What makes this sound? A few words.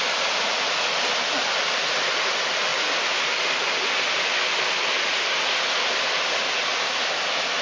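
dam waterfall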